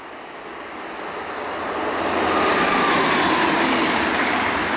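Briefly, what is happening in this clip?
Deutsche Bahn ICE high-speed train approaching and passing close by.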